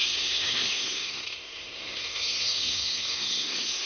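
Angle grinder with a thin cutoff wheel cutting through a metal tube: a steady high hiss of the wheel biting the metal over the motor's whine. It eases off briefly a little before halfway, then bites in again.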